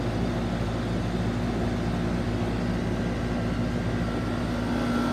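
A steady mechanical drone, an engine or motor running without a break, with a low pitched hum and a fainter high whine that comes in during the second half.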